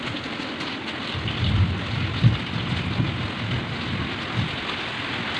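Steady rain hiss with a few low rumbles a second or two into the sound and again near the middle.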